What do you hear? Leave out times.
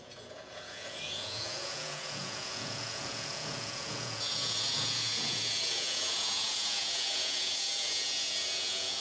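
Makita twin-disc wall chaser cutting parallel grooves into a brick wall for electrical conduit.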